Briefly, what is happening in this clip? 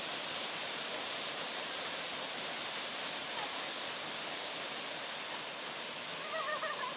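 Waterfall pouring steadily into its plunge pool, a constant hiss-like rush of water, with faint voices now and then.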